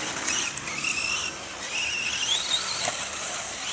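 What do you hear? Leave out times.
Radio-controlled off-road buggies racing on a dirt track.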